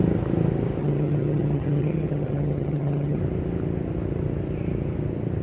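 A steady low engine hum, slowly fading, with two faint short high chirps.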